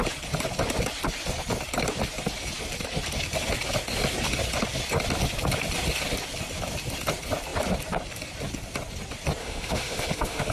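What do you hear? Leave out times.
Bicycle rolling over a bumpy dirt road, its wire-mesh front basket rattling with frequent irregular clicks and knocks over a low rumble.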